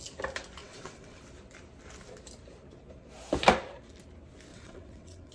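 Light rustling and soft clicks of a cotton dust bag and a cardboard box being handled, with one louder, short sound about three seconds in.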